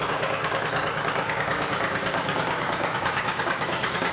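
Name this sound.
motorcycle engine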